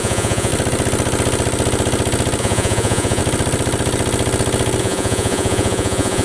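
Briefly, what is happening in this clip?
Motor boat's engine running steadily at an even speed, an unchanging mechanical drone, over a hiss of wind and water.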